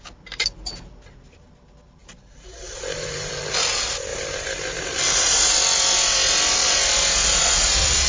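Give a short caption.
Steel knife blade held against the spinning wheel of a small bench grinder: a steady grinding hiss over the motor's hum.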